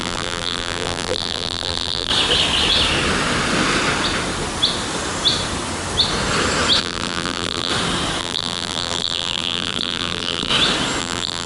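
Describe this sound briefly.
Breath blown into a smouldering tinder bundle to bring an ember to flame.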